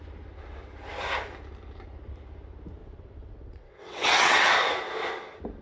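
Arzum AR6002 Steamforce steam-generator iron releasing steam with its steam button held: a short hiss about a second in, then a much louder hiss of steam from about three and a half seconds in that lasts over a second. It marks high steam output, about 250 g a minute.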